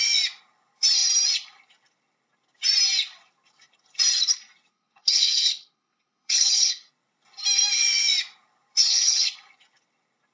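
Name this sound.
otter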